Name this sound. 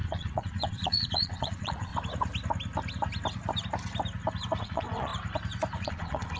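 chicken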